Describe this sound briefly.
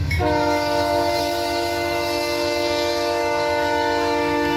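Union Pacific GE AC4400CW locomotive's Nathan K3LA air horn sounding the grade-crossing signal.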